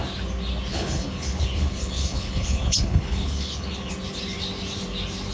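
Small birds chirping with faint, thin high calls, and one sharp, much louder high note about two and a half seconds in.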